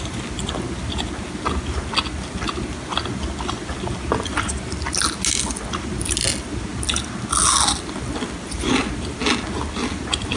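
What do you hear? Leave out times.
Close-miked chewing of crispy fried vegetable pakoras.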